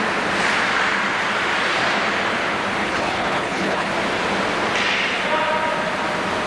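Steady rushing hiss of ice rink ambience, with a few louder swishes of skate blades on the ice, about half a second in and again about four and a half seconds in.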